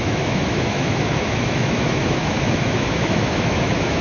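Small waterfall rushing steadily over rocks, an even hiss of falling water.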